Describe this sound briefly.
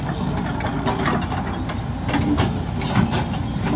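Diesel construction machinery running steadily, with many sharp clanks and knocks over the engine's rumble.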